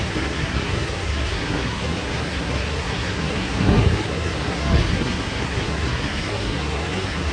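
Running noise inside a K-set double-deck electric train carriage: a steady rumble and hiss, with two louder low thumps about three and a half and four and a half seconds in.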